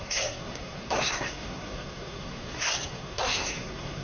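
Paper pages of a paperback colouring book being turned by hand: four short, faint swishes.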